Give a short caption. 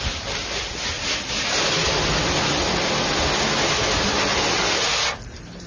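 Garden hose spraying water onto a car's hood, rinsing off the soap.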